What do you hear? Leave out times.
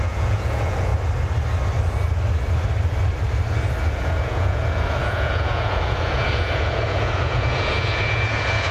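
Boeing 737-800's CFM56-7B turbofan engines at takeoff thrust.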